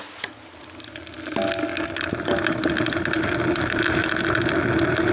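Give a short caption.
Freshly lit wood fire in a small iron stove, now drawing: a steady hum with frequent crackles and pops from the burning logs.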